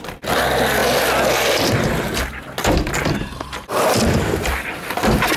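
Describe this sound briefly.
Skateboard wheels rolling on rough asphalt, with sharp snaps and clatters as boards are popped for tre flips over a wooden pyramid and slap down or hit the ground. The sound stops suddenly and starts again several times.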